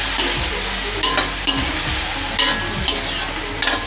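Meat sizzling in hot oil in a metal wok while a metal spatula stirs it, with about seven irregular sharp clinks and scrapes of the spatula against the wok over a steady frying hiss.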